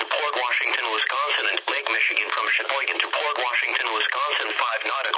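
Speech over a weather radio's small speaker: the National Weather Service broadcast voice reading a special marine warning for a passing severe thunderstorm, with little bass.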